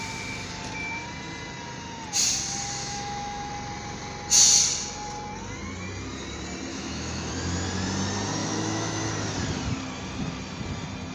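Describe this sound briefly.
Diesel buses manoeuvring.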